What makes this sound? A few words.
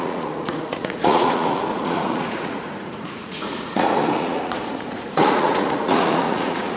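tennis ball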